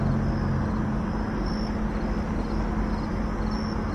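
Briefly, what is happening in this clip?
Crickets chirping.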